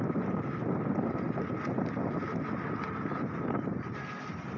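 Wind noise on the microphone at an open car window while driving, over steady road and engine noise from the moving car.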